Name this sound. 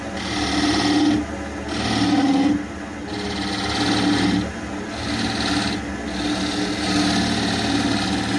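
wood lathe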